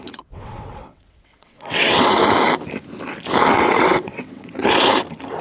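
Close-miked slurping of hot instant cup ramen noodles (Samyang Ramen spicy), three loud slurps starting about one and a half seconds in, with softer chewing and mouth sounds between them.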